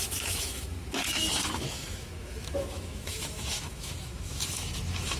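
A sheet of paper being handled and set into an inkjet printer's rear paper tray: paper rustling and clicking, with one sharp knock about a second in, then only faint ticks.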